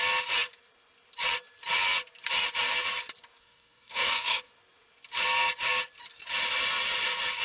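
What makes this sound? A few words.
sewing machine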